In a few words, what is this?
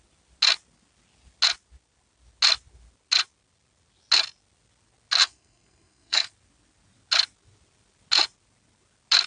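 clock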